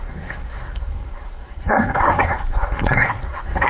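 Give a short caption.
Two dogs, a young German shepherd and a chocolate Labrador, play-fighting.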